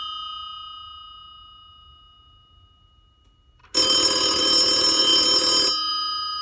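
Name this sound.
telephone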